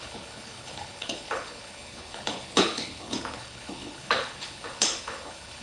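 Light, irregular clicks and ticks of a small hand tool and screw being worked into a phone-holder mounting bracket, the screw set through a rubber grommet.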